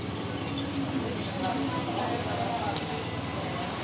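A steady low background rumble with faint voices talking in the distance.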